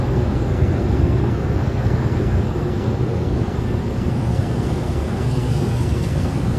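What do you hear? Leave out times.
Steady low rumble of a distant engine.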